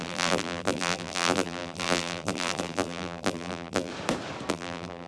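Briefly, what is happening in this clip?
Aerial fireworks bursting overhead in rapid succession.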